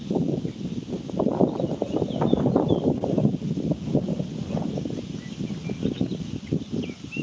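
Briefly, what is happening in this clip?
Wind buffeting the phone's microphone in uneven gusts, over faint small-bird chirps.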